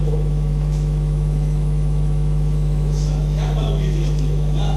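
Steady electrical mains hum in the recording, with faint voices murmuring in the background.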